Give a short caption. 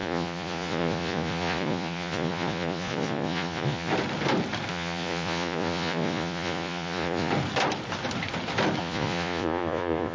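Gusty storm wind buffeting the camcorder's microphone.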